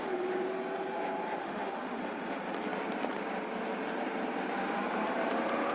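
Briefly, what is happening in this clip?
Honda ST1100's V4 engine pulling away and gathering speed.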